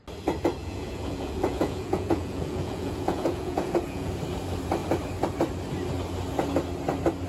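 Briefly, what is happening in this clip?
JR West 117 series electric train running past, its wheels clicking over rail joints in a quick irregular series under a steady rumble.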